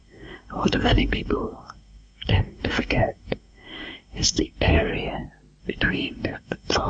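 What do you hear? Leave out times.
Close-miked, unintelligible whispering in short bursts, with sharp clicks scattered among the phrases.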